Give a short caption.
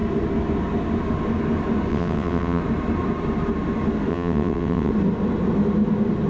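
Class 458 electric multiple unit heard from inside the carriage, running with a steady whine from its nose-suspended traction motors and gears. A few sharp clicks of the wheels over rail joints come through.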